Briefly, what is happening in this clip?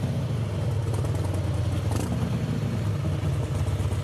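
Cruiser motorcycle engine running at a steady idle, low-pitched with a fast, even pulse.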